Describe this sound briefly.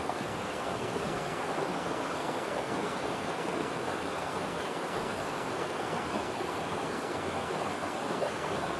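Running water: a steady, unbroken rush with no pauses or distinct splashes.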